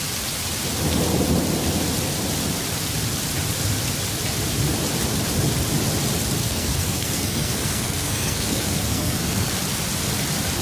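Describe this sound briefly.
Heavy hail and rain pelting down in a steady hiss.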